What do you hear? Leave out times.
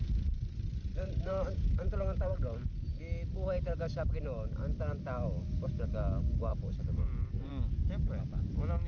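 Voices talking off and on over a steady low rumble of wind on the microphone in an open field.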